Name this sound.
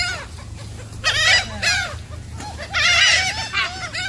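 gull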